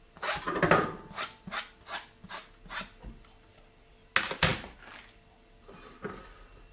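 A plastic cutting board scraped and tapped against a stainless steel mixing bowl as chopped chili is pushed off it into the bowl: a scrape, then a string of light clicking taps. Two sharp knocks follow about four and a half seconds in.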